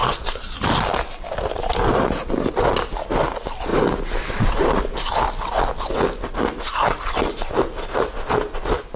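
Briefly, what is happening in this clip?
Close-up crunching and chewing of a frosted pink ice bar: a person bites off pieces of the ice and crunches them in a dense, continuous run of crisp cracks.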